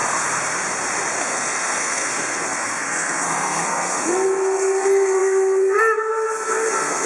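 Steam hissing steadily as DR Class 18 201 vents steam, then about four seconds in the locomotive's steam whistle sounds as a signal: it slides up into a held note, jumps higher about two seconds later and stops soon after.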